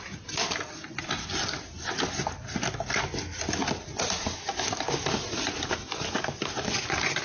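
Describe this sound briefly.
Toy car packaging being unboxed by hand.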